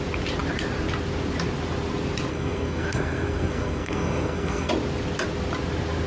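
Irregular light clicks and clinks of a kitchen utensil against a pot, some with a short metallic ring, as hot lemon pie filling is scraped out of the pot into the pastry shell. A faint steady hum runs underneath.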